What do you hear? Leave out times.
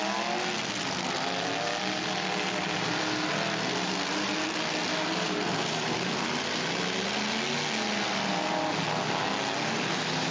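Engines of several demolition-derby trucks revving up and down at once. Their pitches rise and fall and overlap continuously.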